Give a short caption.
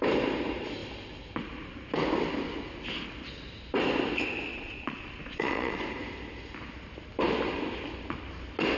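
Tennis rally: the ball is struck by rackets and bounces on the court.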